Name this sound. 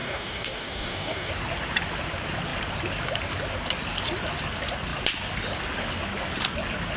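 wok spatula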